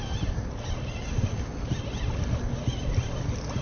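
Spinning reel being cranked against a hooked fish, under a steady rushing noise of river water and wind on the microphone.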